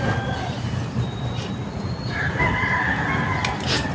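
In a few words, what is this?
rooster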